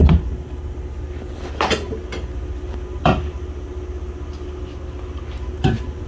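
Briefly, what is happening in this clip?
Metal ladle stirring a stainless steel pot of soup, knocking and clinking against the pot's sides several times at irregular intervals.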